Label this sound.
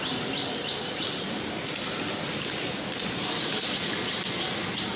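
bird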